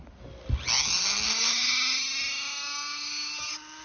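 High-speed handheld rotary tool spinning up about a second in, its whine rising in pitch, then grinding away the plastic plug inside the oil tank of a Stihl MS200T crankcase. It drops off briefly near the end and picks up again.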